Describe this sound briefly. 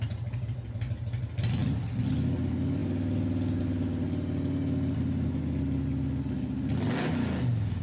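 Motorcycle exhaust through baffled dual pipes.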